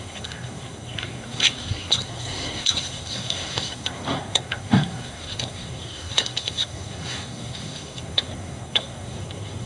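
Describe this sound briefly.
Screwdriver working on the steel parts of a Toyota Corolla's rear drum brake, prying at the parking brake shoe's horseshoe clip: scattered metallic clicks and clinks with short scrapes, one sharper clink late on.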